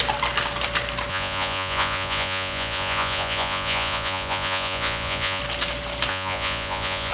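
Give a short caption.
Ice cubes rattling hard and fast inside a metal cocktail shaker being shaken.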